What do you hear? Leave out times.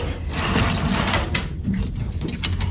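Drafting tools handled on a drafting table.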